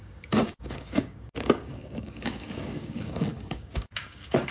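Packaging of a home theatre system being handled during unboxing: irregular rustling and scraping with several short knocks.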